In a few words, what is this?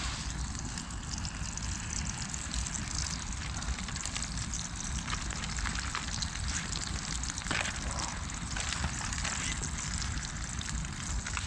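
frying pan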